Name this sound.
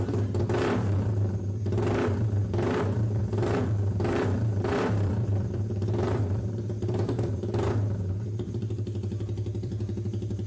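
motorcycle exhaust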